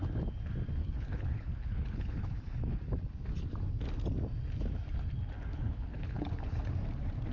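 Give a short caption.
Wind buffeting a mountain biker's camera microphone and tyres rumbling over a dry dirt trail on a fast descent, with frequent knocks and rattles from the bike as it hits bumps.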